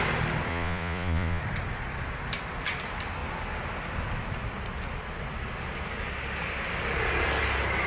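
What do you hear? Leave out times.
Street traffic.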